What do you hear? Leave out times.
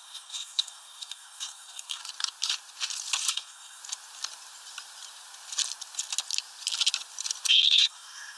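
Common starlings pecking at sunflower seeds in a feeder tray: irregular sharp taps and clicks of beaks and claws with the rattle of seeds and husks.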